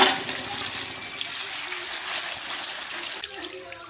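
Water from a hand pump's spout pouring onto radish pieces in a bamboo basket, splashing and running as they are rinsed. It splashes loudest at the start, then settles into a steady pour.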